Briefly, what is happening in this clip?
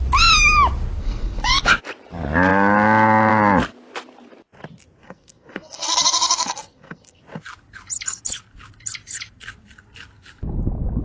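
A string of different animal calls.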